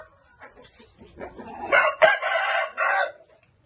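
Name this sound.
rooster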